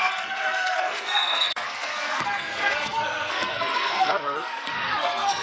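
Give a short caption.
Basketball game in a gym: a ball dribbling and bouncing on the hardwood floor amid spectators' and players' voices in an echoing hall.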